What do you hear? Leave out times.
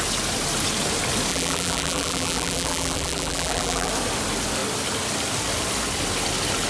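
Artificial rain showering down in an indoor rainforest exhibit: a steady, even hiss of falling water.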